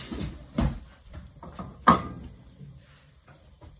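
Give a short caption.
A spoon stirring and scraping sautéed tomatoes in a stainless steel pot.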